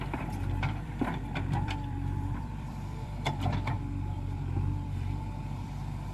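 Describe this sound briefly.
JCB 3DX backhoe loader's diesel engine running steadily under load while the backhoe digs.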